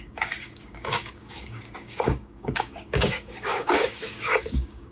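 Hands opening a cardboard gift box and handling the fabric dust bag inside: irregular rustles and scrapes, with a few soft knocks about two, three and five seconds in.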